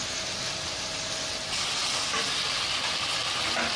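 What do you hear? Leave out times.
Chicken pieces with tomato and onion sizzling in a nonstick pan while they are stirred with a wooden spatula, with occasional knocks and scrapes of the spatula against the pan.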